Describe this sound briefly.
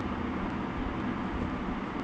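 Steady background noise, a low rumble with hiss.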